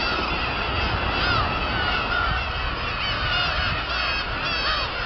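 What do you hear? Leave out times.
A large flock of black-tailed gulls calling without a break: many overlapping cat-like mewing cries.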